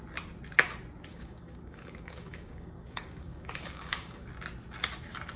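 Plastic blind-bag toy packaging crinkling as it is handled and torn open, with scattered sharp clicks, the sharpest about half a second in.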